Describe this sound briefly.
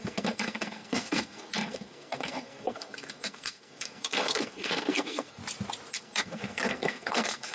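Dishes and kitchen utensils clinking and clattering as they are handled and put away, a quick irregular run of knocks and clicks.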